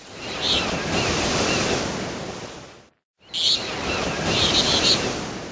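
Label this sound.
birds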